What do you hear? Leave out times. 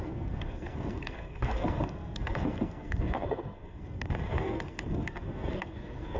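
Mountain bike ridden fast over wooden ramps and a concrete track: tyres rolling with a steady rumble, broken by frequent sharp knocks and rattles as the bike hits the boards and transitions.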